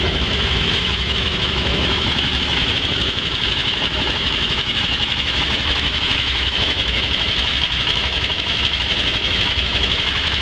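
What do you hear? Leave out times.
Small single-cylinder horizontal diesel engine running steadily at an even speed, belt-driving a coffee-bean washing machine.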